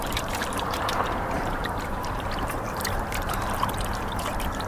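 Water trickling and lapping against a kayak hull, with scattered light clicks and ticks.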